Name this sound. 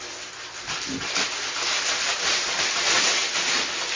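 plastic wrap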